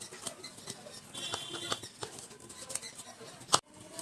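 Hands patting and pressing soft cooked lentil paste flat on a steel plate: faint soft pats and small clicks, with one sharp click about three and a half seconds in.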